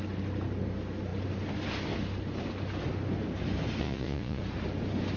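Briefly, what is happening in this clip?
Boat under way at sea: a steady low engine drone under rushing water along the hull and wind on the microphone.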